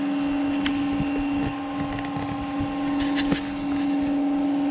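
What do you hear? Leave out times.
Electric motor and propeller of a large electric AT-6 Texan II RC model spinning at idle throttle.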